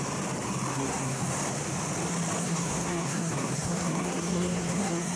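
Engine of an Uragan Taiga 2000 motorized snow pusher (motodog) running steadily at an even pitch while it is ridden through snow.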